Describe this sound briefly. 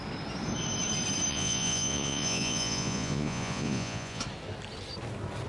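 Passenger train rumbling as it comes to a stop at a station.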